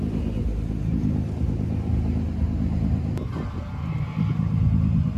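Tour boat's engine running underway, a steady low rumble. A single sharp click comes about halfway through.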